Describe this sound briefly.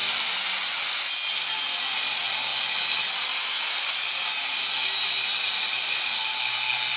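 Angle grinder with a cutting disc running steadily, cutting through a Chevette's steel coil spring: a continuous high-pitched grinding.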